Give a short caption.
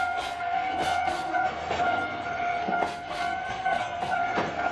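Freight train's container flat wagons rolling past over a level crossing, wheels clicking over the rail joints.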